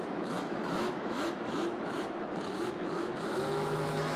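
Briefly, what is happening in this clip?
Grave Digger monster truck's supercharged V8 engine revving hard and changing pitch as the truck drives and turns.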